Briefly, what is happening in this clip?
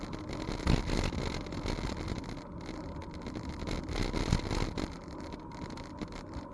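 Steady rushing and rumbling of a bicycle ride along a trail: wind on the microphone and tyres on the path, with many small clicks and knocks.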